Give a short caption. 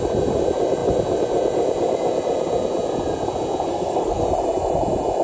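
Radio-controlled model Hino 500 dump truck running steadily under load as it climbs with a bed of dirt, a continuous noisy hum.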